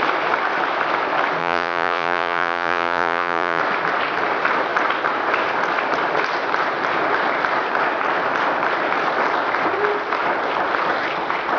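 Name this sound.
applause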